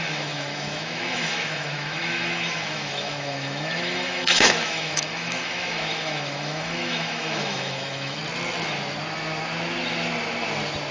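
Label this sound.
air rifle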